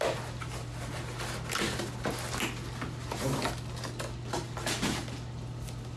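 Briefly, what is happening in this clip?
Cardboard shipping box being opened.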